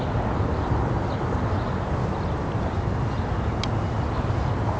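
Steady rushing noise of wind on the microphone, with two sharp clicks about a second apart near the end.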